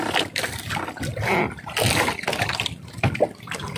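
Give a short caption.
Water splashing and dripping as a wet gill net is hauled and handled over the side of a small boat, with irregular splatters and light knocks.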